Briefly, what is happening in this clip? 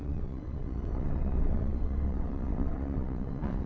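Steady low rumble of a car's engine and tyres heard from inside the cabin through a dash cam.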